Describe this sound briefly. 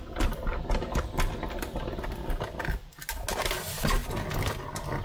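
Clicks, taps and rustling from handling a die-cutting machine's cutting plates, metal die and freshly cut paper.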